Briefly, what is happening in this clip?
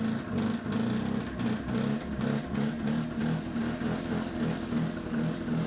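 1999 Arctic Cat ZR500 EFI snowmobile's two-stroke twin firing on fuel poured down its throttle bodies, with its injectors not working. It fires in several short bursts that die out.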